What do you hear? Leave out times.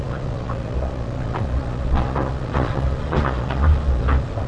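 Kitchen work sounds.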